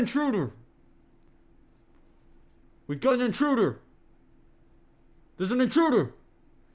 Speech > Solo speech
Henchman Intruder Alert
Send us what you use it in! We'd love to see your work. Check it out here!
alarm, alert, combat, enemy, fighting, goon, Henchman, punch, thug